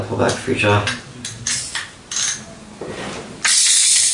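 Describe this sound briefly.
Small hard-plastic toy pieces of a My Little Pony chariot set clicking and clattering as they are handled, with plastic packaging rustling.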